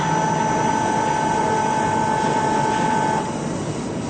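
Self-contained electrohydraulic actuator whining steadily as its hydraulics drive the globe valve closed to its 50% set point; the whine stops about three and a half seconds in, when the valve reaches position. A short click just after the start, over a steady hiss.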